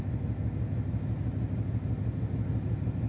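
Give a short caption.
Class 56 locomotive's 16-cylinder Ruston Paxman diesel engine working under load with a steady low note.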